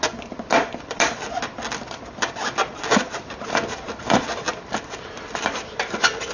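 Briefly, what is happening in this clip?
Spiral rasp tool being twisted and worked in and out of a puncture in a car tyre's tread, reaming the hole for a plug: irregular scraping of metal against rubber with sharp clicks.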